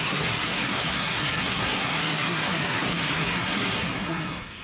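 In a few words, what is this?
wind and rain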